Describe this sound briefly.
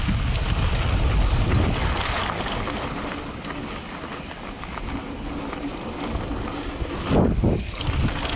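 Wind rushing over the microphone of a camera riding down a mountain-bike trail, mixed with knobby tyres rolling on dirt. It swells and eases as the speed changes, with a few short knocks from bumps.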